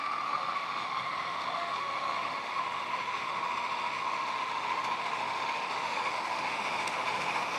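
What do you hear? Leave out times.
Dapol Class 68 model diesel's DCC sound (LokSound decoder with the JMC sound file, played through a pair of megabass speakers).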